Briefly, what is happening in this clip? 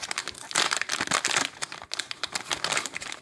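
Clear plastic sticker bag crinkling and crackling as it is opened and handled and a pack of paper flake stickers is pulled out and spread on the table.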